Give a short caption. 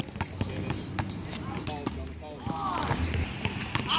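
A basketball bouncing again and again on an outdoor asphalt court as a player dribbles, with people's voices in the background.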